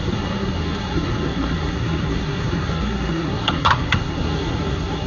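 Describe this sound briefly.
A steady low machine hum, with scattered light clicks and taps from small plastic toy-van parts and decal paper being handled.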